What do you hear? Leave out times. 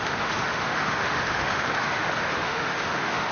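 Audience applauding.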